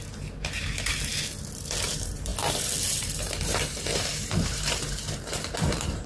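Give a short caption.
Small plastic bags of diamond-painting drills crinkling and rustling as they are handled, with scattered sharp clicks and crackles.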